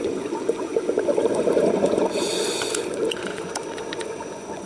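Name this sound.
scuba regulator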